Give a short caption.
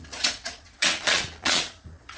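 The plastic paper cassette of a Canon PIXMA TS5120 printer being pushed in and pulled out by hand: irregular plastic clicks and clacks with a short sliding scrape, the tray catching and getting stuck as it goes in.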